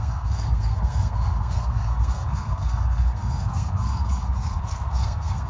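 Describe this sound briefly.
Hand drill for friction fire: a wooden spindle spun back and forth between the palms, its tip grinding in a wooden hearth board, making a rapid, regular rasping rub with each stroke.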